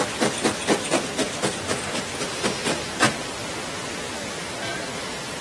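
Needle felting punch tool stabbing into wool: faint, quick ticks about four or five a second, which stop a little past halfway through.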